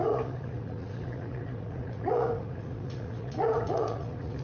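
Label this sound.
bow and dog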